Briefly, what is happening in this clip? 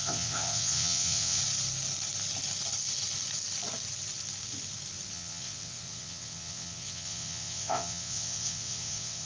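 Sliced shallots sizzling in hot oil in a non-stick pan while a wooden spatula stirs them.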